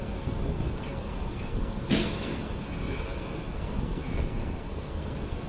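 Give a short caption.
Steady low rumble of wind and churned sea water as a cruise ship manoeuvres alongside a pier.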